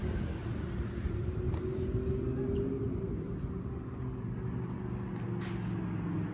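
A motor engine running with a steady low hum, which cuts off suddenly near the end.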